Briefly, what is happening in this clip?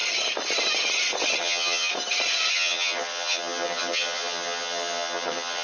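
Metal repair work on a tractor rotary tiller's harrow flap.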